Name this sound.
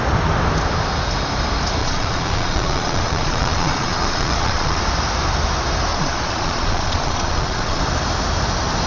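ambient noise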